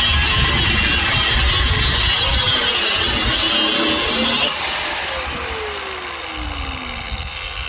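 Angle grinder with a cutting disc cutting through a seized, rusted steel exhaust manifold clamp. About four and a half seconds in it comes off the cut and is switched off, and the disc winds down with a falling whine until it stops.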